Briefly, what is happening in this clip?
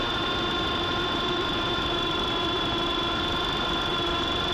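Electric motor of an MJX F645 RC helicopter in flight, heard close up: a loud, steady high-pitched whine with lower steady tones beneath it.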